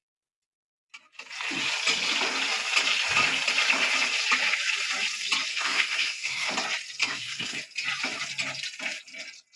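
Panch phoron and dried red chilli sizzling in hot oil in a kadai while being stirred with a spatula. The sizzle starts about one and a half seconds in, runs steadily with light scraping under it, and dies away near the end.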